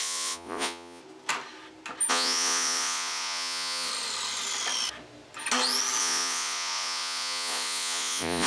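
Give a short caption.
A table-mounted circular saw running and ripping pine strips, its motor whine dipping in pitch as each board is fed through.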